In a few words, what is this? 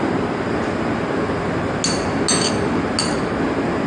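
glass platter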